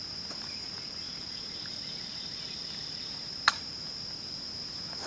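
Insects trilling steadily on one high, unbroken pitch, with a single sharp click a little under three and a half seconds in.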